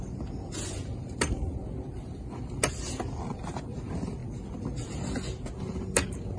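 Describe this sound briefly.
Snow brush sweeping heavy snow off a car's roof and windows: short hissy swishes of the brush through the snow, with four sharp clicks as the brush strikes the car.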